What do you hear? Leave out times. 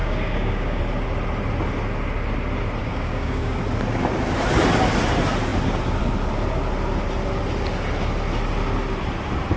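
Rough sea waves slapping and splashing against the side of a moving wooden fishing trawler, with wind buffeting the microphone and the boat's engine running steadily underneath.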